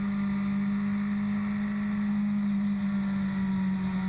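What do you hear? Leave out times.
BMW K1200R Sport's inline-four engine heard from the handlebars while riding.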